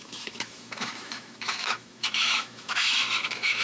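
Handling noise from a small flash-drive package: scattered clicks, scrapes and rustles from the box and its clear plastic tray being moved, busier and louder near the end.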